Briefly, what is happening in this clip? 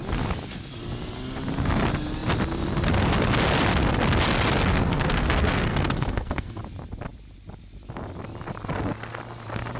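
Motorcycle engine accelerating, its pitch rising through the revs in several pulls, overlaid by heavy wind buffeting on the microphone at speed.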